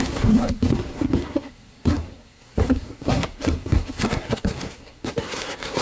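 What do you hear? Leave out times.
Footsteps and rustling of bags and cardboard.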